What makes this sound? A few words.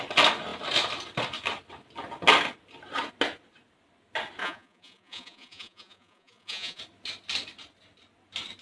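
blister pack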